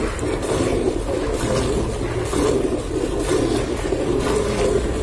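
Cow being hand-milked: jets of milk swishing into a steel pail about once a second, with a steady rushing hiss underneath.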